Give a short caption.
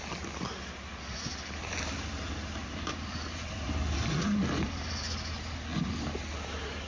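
Chevrolet Silverado pickup crawling at low speed over rocks and brush on a narrow trail: a steady low engine hum.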